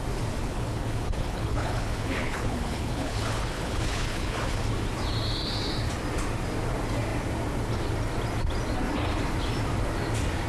The group gets ready before our day ride